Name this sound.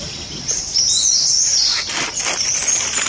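bird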